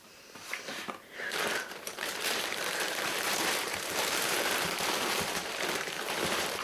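Crinkling and rustling of a bag being rummaged through, with a few sharp clicks, starting about a second in and going on steadily.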